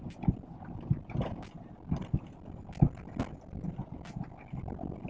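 Inside a car's cabin driving slowly on a rough sandy dirt track: a steady low rumble of engine and tyres, with irregular knocks and thumps as the car jolts over the uneven ground.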